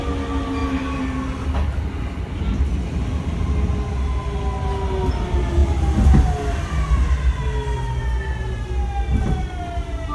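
Kintetsu 7000 series train's Hitachi GTO VVVF inverter whining under braking, heard from inside the car: several tones glide downward as the train slows, a fresh, higher set starting about six and a half seconds in and falling again, with a few steady tones near the end. A low running rumble and a few short knocks lie underneath.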